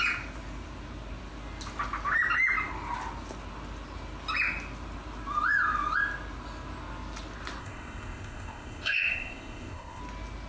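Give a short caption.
Pet cockatiels calling and whistling: about a dozen short calls spread out, some quick rising squawks and some warbling whistled phrases.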